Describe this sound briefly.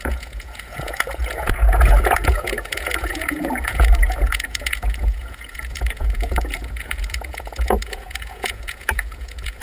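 Water sloshing and gurgling around a speargun-mounted camera at the sea surface, with a low rumble and many scattered sharp clicks and knocks.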